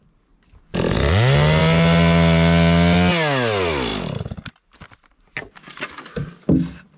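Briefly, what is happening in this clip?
Cordless drill driving screws into wooden boards.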